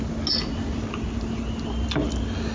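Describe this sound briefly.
Mouth sounds of people eating noodles: chewing and slurping, with a handful of short wet smacks spread through, over a faint steady hum.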